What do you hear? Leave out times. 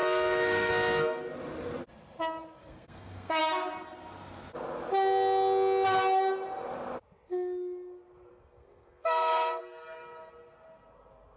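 British train horns sounding in a quick series of separate blasts, short toots and long held notes, many stepping between two tones, cut one after another. A lower rumble of a passing train runs under the last few blasts.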